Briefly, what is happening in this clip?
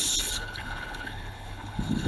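Scuba regulator breathing underwater.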